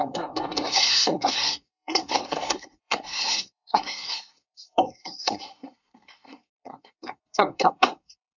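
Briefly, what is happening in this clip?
Hand trowel scraping and smoothing a bed of ARDEX A 38 rapid-set premixed screed mortar, in a series of short, irregular scraping strokes.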